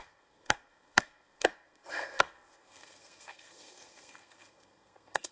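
Wooden baton striking the spine of a Ganzo Firebird G807 knife, driving the blade into a small log: about six sharp wooden knocks at roughly two a second, then a pause and two light knocks near the end.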